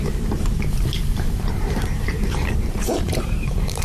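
Close-up chewing and crunching of chocolate-and-almond coated ice cream bars, with scattered small crackles of the hard chocolate shell and one louder crunchy bite about three seconds in.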